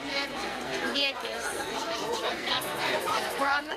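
Speech only: several people talking over one another, passenger chatter.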